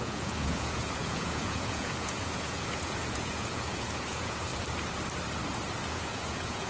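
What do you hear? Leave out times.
Heavy rain falling steadily, an even hiss of drops.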